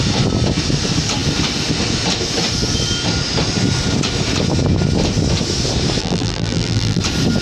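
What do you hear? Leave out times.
Red Meitetsu electric commuter train pulling into the station and slowing: a steady rumble and hiss with wheels clicking over rail joints.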